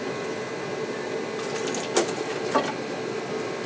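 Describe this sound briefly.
A steady mechanical hum runs throughout.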